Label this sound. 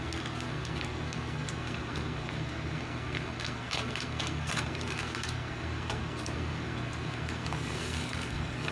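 rhinestones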